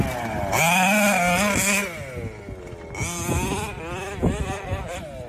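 HPI Baja 5B's two-stroke petrol engine revving up and down as the buggy is driven. The hardest, loudest run comes about a second in, then it eases off with several shorter rises in pitch.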